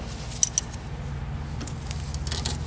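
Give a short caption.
Scattered clicks, knocks and light clinks of hands working gummy, heat-softened duct tape off a truck's exhaust pipe.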